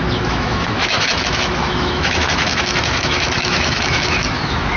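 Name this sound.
rustling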